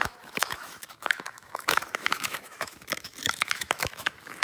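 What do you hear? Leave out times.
Toy packaging being handled and torn open: irregular crinkling and tearing crackles that come and go, with hands brushing close to the microphone.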